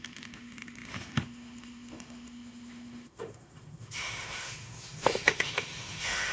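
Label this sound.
frying oil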